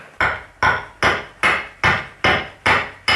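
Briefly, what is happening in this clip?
Carving axe hewing a dried birch burl held upright on a chopping block.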